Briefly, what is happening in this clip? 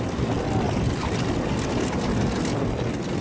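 P-51D Mustang's Packard Merlin V-12 engine running steadily, a loud even rumble from its exhaust stacks.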